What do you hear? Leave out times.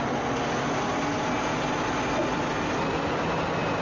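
Heavy machinery running steadily and loudly.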